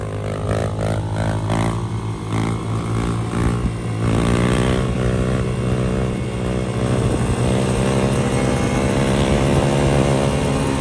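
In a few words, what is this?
motorcycle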